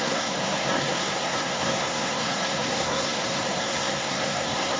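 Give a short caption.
Gas stove burner running steadily under a wok of cooking oil being heated: a continuous, even rushing noise.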